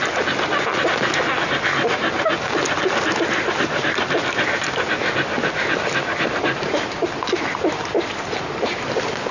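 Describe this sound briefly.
Nursing Australian Shepherd mother dog panting rapidly and evenly, close up.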